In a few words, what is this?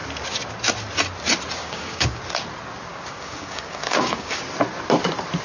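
plant pot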